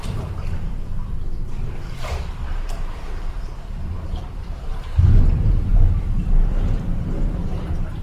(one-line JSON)
{"title": "Suffolk, Minsmere - sluice gate", "date": "2021-12-19 14:20:00", "description": "Minsmere New Cut carries the waters of the Minsmere River more directly out to the North Sea via this sluice gate.\nMarantz PMD620.", "latitude": "52.24", "longitude": "1.63", "timezone": "Europe/London"}